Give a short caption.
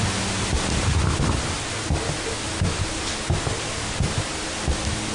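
Footsteps on a carpeted hallway floor.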